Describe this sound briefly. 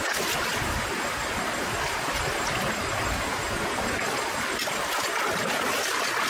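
Shallow muddy water sloshing and splashing as taro plants are pulled up and dug out by hand.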